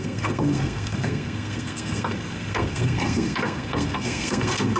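Irregular light metal clicks and scrapes as a socket is worked up against a car's trunk-lid hinge and its spring, trying to seat it.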